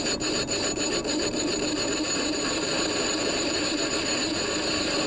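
Myford ML7 lathe running while a turning tool cuts the cast iron centre boss of a spoked flywheel: a steady scraping cut with a high whine, and rapid ticking that fades after about a second and a half.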